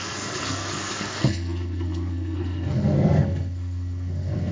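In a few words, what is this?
water tap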